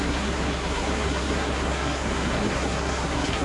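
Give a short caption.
Cat D3 bulldozer's diesel engine running steadily under load, heard from the operator's seat.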